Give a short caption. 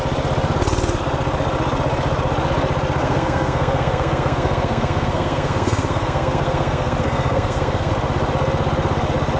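Coleman RT200 minibike's 196cc single-cylinder four-stroke engine running steadily.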